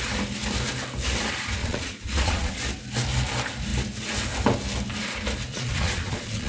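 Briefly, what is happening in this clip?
Gloved hands mixing raw chicken pieces with oil and spices in a bowl: the thin plastic gloves crinkle and the oiled meat squishes in a steady, irregular run of small rustles and clicks.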